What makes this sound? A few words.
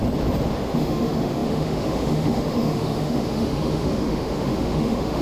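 subway train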